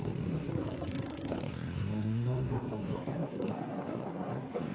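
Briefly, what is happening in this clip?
A small open two-seater trials car's engine revving up and down repeatedly as it struggles for grip on a grassy slope.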